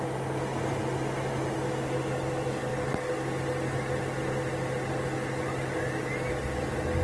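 Steady hum of a Macintosh IIsi setup with its SCSI CD-ROM drive, as the drive spins up and reads a freshly inserted data CD until the disc mounts. There is a single sharp click about midway and a faint rising whine later on. Near the end a deeper hum swells and grows louder.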